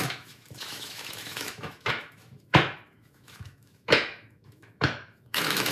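A tarot deck being shuffled by hand: two long papery shuffling runs, with four sharp snaps of cards between them.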